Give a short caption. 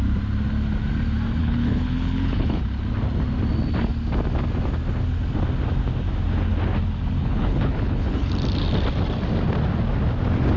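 Motorcycle engine running under way, with wind rushing over the microphone.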